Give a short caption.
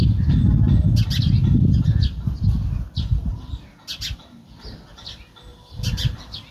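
Sparrows chirping: short, high chirps repeated at irregular intervals.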